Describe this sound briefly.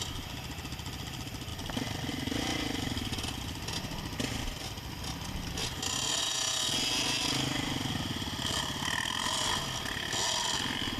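Off-road engines of quad bikes and a dirt bike: a few short revs.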